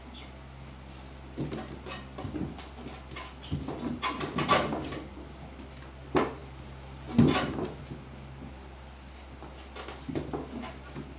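Two small long-haired dogs play-wrestling: scuffling and knocking of their bodies and paws against a board floor and wall, with a few louder bursts of dog noise in the middle. A faint steady hum sits underneath.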